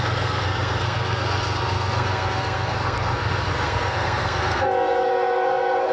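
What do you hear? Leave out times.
Union Pacific diesel locomotives leading a freight train approach with their engines running, growing steadily louder.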